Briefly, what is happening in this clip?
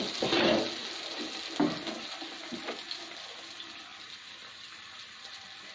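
Teler pitha (sweet batter cake) deep-frying in hot oil: a steady sizzle that slowly grows quieter.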